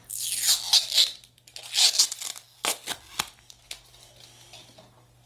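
Blue protective plastic film being peeled off a metal nail stamping plate, a ripping, hissy peel in two long pulls. A few sharp clicks follow as the plate and film are handled.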